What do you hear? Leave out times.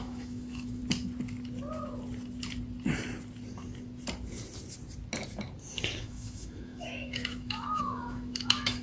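Screwdriver working the screws of a Ford 1.6 TDCi diesel fuel filter housing clamped in a steel vise: scattered small clicks and ticks of the tool and the plastic housing, over a steady low hum.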